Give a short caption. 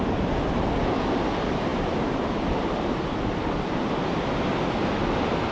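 Ocean surf breaking, with foamy wash running up the sand, and wind rumbling on the microphone.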